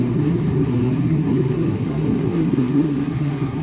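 Jet airliner cabin noise while taxiing: the engines and airframe give a steady low hum heard from inside the cabin.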